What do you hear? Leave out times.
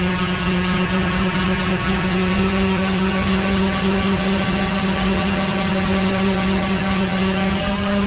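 Twin electric motors and propellers of a Skywalker foam RC plane running in flight, heard on board the airframe.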